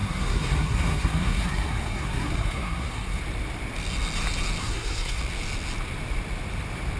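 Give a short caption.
Wind buffeting an action camera's microphone.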